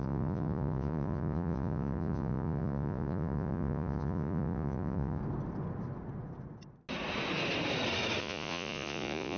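Steady in-flight cabin noise of an Airbus A380, the rush of airflow and engines, with a few faint light ticks. About seven seconds in it fades and breaks off, and a brighter, hissier rush takes over.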